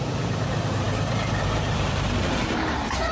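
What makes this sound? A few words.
truck engine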